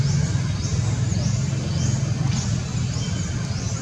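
Steady low hum, like an engine or distant traffic. Over it, a short high rising chirp repeats about twice a second.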